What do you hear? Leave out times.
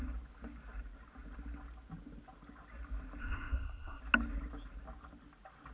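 Water washing and gurgling along the hull of a small wooden sailing dinghy under way, with a steady low rumble of wind on the microphone and a few sharp knocks from the boat's fittings.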